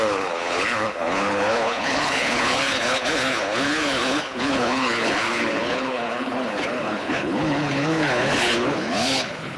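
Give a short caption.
Two-stroke motocross dirt bikes running loud on a sand dune climb. The engine pitch rises and falls over and over as the riders work the throttle under load.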